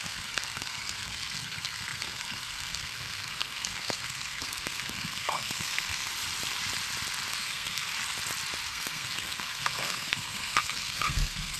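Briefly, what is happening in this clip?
Bacon frying in a cast-iron pan: a steady sizzle with small pops and crackles scattered through it.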